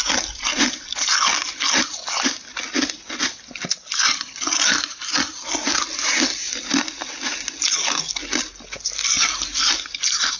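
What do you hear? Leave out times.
Dry, flaky freezer frost being bitten and chewed.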